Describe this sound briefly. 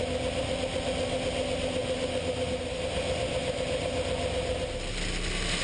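Case IH Magnum 305 tractor's diesel engine running with a steady drone that shifts in pitch a couple of times.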